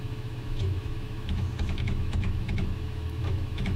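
Computer keyboard keys clicking faintly and irregularly, about ten keystrokes in short clusters, as text is edited.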